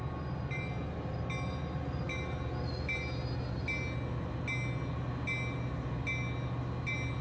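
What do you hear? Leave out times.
Metra EMD F40PH-series diesel locomotive approaching with a bi-level commuter train, its engine drone growing steadily louder as it nears.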